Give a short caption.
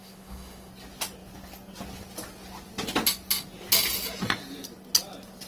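Scattered sharp clicks and small metal clinks of hand tools being handled and worked at the opened iPad 7's logic board.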